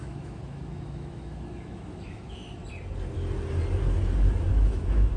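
A few short bird chirps about two seconds in, over a low rumble that grows louder in the second half.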